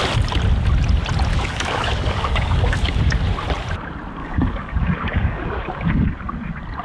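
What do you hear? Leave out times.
Canoe paddling on a choppy loch: water splashing and lapping against a wooden cedar-strip canoe as the paddle dips, with wind rumbling on the microphone.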